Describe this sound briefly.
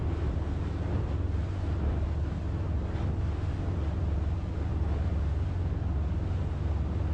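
Wind buffeting the microphone and water rushing past a boat's hull as the boat runs over open sea. A loud, steady rush with a deep rumble and a faint steady hum under it.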